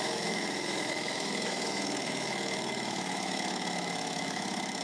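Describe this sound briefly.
Small twin-cylinder Stirling engine running fast, its pistons and linkage clattering rapidly with a steady high whine as it drives a small generator.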